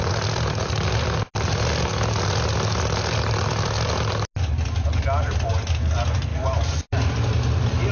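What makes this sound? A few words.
car engine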